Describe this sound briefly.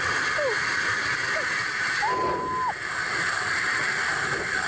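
Zip-line trolley pulleys running along the steel cable.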